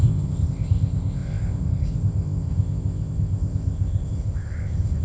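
Low, steady outdoor rumble, typical of wind on the microphone, with two or three faint bird calls, one about a second in and another near the end.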